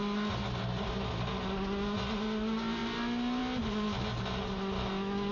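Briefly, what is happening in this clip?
Mini John Cooper Works WRC's 1.6-litre turbocharged four-cylinder engine at full rally pace, heard from inside the cabin. It revs up and drops back again and again through gear changes and corners.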